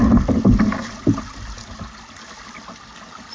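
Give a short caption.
Paddling on a river.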